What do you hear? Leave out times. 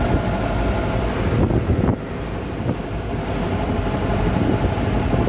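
Engine and road noise inside a moving bus.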